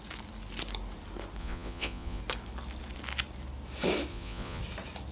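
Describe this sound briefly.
Close-miked biting and chewing of meat pizza: irregular crust crunches and wet mouth clicks.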